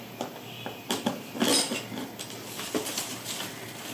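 Small metal clinks and fabric rustling as loosened handle screws, washers and the retaining bracket are handled under a suitcase liner: a few light clicks and one louder clink about one and a half seconds in.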